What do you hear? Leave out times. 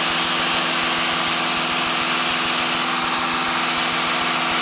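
Cessna 172 Skyhawk's piston engine and propeller droning steadily in the cabin, held at climb power.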